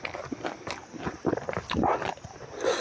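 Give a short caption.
Close-miked chewing and lip-smacking of a mouthful of smoked pork and rice, full of short wet clicks, with fingers squishing rice against a banana leaf.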